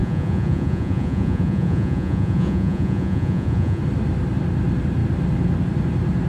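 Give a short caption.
Steady low machinery hum aboard a moored tanker, an even drone with a few fixed tones that never changes in level.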